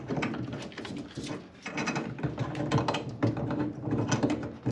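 Metal union nut on a central heating pump being spun onto its thread by hand, with the pump body jiggled into place: a rapid, irregular clicking and rasping that comes in clusters.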